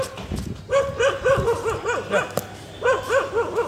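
Dog whining and yelping in short, high, rising-and-falling cries, coming in clusters of two to four, eager for the ball during play.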